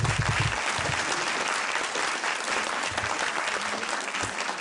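Audience applauding, many hands clapping together, with a low rumble in the first second and the clapping easing slightly toward the end.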